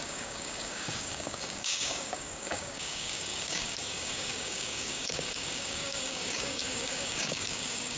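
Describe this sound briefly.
Steady high-pitched drone of forest insects.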